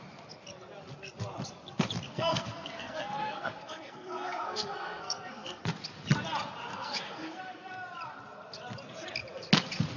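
A volleyball rally in an indoor hall: the ball is struck about six times in sharp hits, some in quick pairs, as it is passed, set and attacked. Between the hits come shoes squeaking on the court floor and players' voices echoing in the hall.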